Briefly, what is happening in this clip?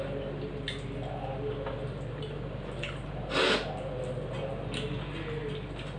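Eating by hand from a steel plate: wet squishing of rice and curry being mixed and picked up by the fingers, with small clicks against the steel plate and bowls.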